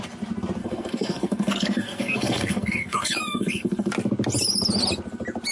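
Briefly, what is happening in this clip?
A young child's quick, high-pitched squeals and shrieks in play, over a fast, continuous rattling patter.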